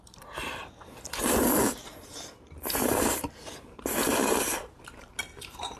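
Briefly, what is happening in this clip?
Someone chewing and biting food close to the microphone.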